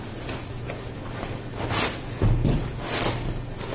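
Cotton fabric rustling and sliding as a sewn tube of bag fabric is pulled through itself to turn it right side out (the burrito method). There are a few brief soft swishes about two and three seconds in.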